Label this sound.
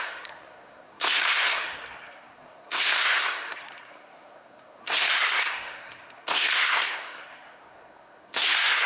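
rifle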